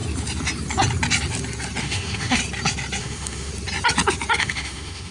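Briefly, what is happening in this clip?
Dogs panting, with a few short whimpers.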